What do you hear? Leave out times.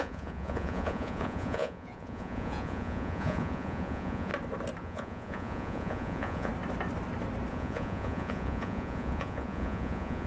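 Hard plastic electrical box cover being handled, pressed into place and screwed down on a go-kart frame: scattered clicks and knocks.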